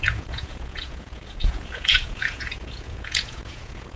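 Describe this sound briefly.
Close-up chewing of a strawberry candy stick: irregular short mouth clicks.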